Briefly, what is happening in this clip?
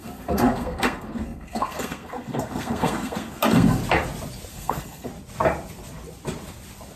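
Yearling Percheron horses shifting about in a wooden stall while being handled: scattered knocks and thumps of hooves and bodies against the boards, with rustling.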